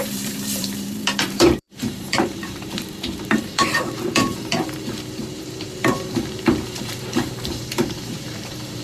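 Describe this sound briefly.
Sausage, onion and mushrooms sizzling in a frying pan while a wooden spatula stirs them, with frequent knocks and scrapes of the spatula against the pan.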